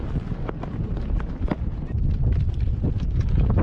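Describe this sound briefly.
Strong wind buffeting the microphone, with a dense scatter of sharp ticks and knocks from volcanic lapilli and pyroclastic fragments raining down on people and gear during an eruption.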